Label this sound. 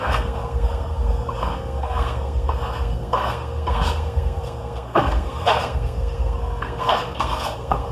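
spatula scraping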